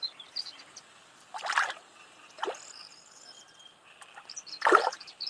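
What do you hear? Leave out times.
Birds chirping and frogs calling.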